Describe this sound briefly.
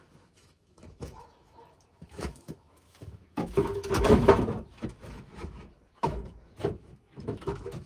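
Firewood being handled and stacked into a slatted wooden pallet woodshed.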